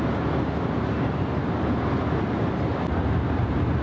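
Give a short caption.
Inside a jet airliner's cabin in flight: a steady low rumble of engines and rushing air.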